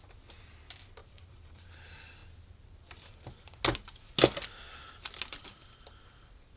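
Metal hand tools being handled and set down on a workbench: scattered light clicks and two sharp clacks about three and a half seconds in, with soft rustling in between.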